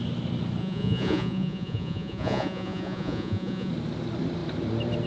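Car engine running at idle, a steady low drone, with two brief knocks about one and two seconds in.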